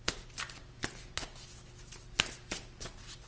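A tarot deck being shuffled by hand: a run of about eight sharp card snaps at irregular intervals, with a soft rustle of cards between them, dying away near the end.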